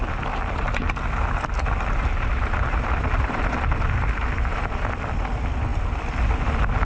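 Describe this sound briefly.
Mountain bike rolling fast down a loose gravel dirt track: a steady rumble of wind on the microphone mixed with the crunch of tyres on stones, with a few sharp clicks from stones and the bike.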